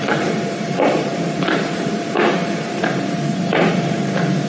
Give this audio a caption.
Bunyi no.15 langkah kaki ver 4
foot steps walking
foot, step, steps, walk, walking